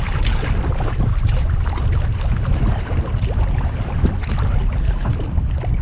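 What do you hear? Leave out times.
Wind buffeting the microphone in a steady low rumble over choppy lake water, with waves and paddle splashes slapping around a kayak.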